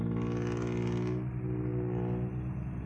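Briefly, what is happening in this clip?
Diesel dump truck engine running hard with a loud exhaust, steady and throaty.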